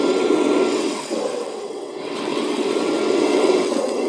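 RC dump truck's electric drive motor and gearbox running in low gear, spinning the drive shafts and both axles with the wheels off the ground: a steady whirring gear whine. It eases off about two seconds in, then picks up again.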